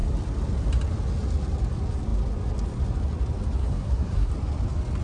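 Car on the move: a loud, steady low rumble of road and wind noise.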